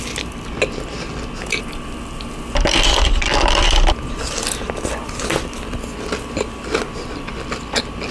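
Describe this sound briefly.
Close-miked eating of large soft Crumbl cookies: bites and chewing with many small wet mouth clicks, over a faint steady hum.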